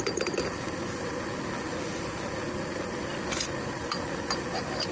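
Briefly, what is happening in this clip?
Coffee-making gear handled by hand.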